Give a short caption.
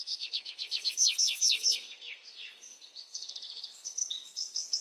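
Forest soundscape of birds singing fast trills and runs of quick repeated high notes over a faint steady insect hum.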